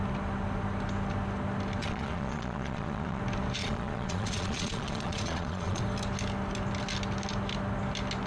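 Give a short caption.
Aluminium frame poles of a PakCanoe folding canoe clicking and clattering against each other as they are handled and packed into a bag, over a steady low hum.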